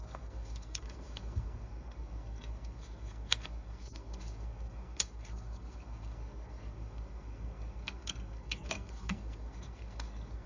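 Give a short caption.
Scattered light clicks and rattles of hands handling a graphics card and its PCIe power cables in an open metal mining-rig frame.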